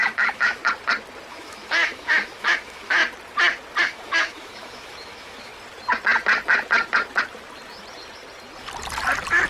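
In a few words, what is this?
duck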